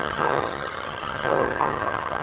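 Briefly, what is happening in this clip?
Electric 1/12-scale GT12 radio-controlled cars racing on a carpet track: high motor whine rising and falling as the cars accelerate and brake, with many sharp knocks of cars striking the track barriers.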